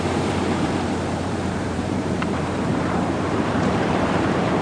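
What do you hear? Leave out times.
Ocean surf washing onto a sandy beach.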